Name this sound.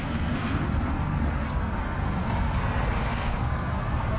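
engine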